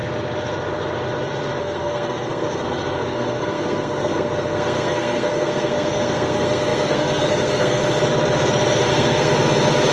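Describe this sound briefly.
A loaded grain train's hopper wagons rolling past on the rails.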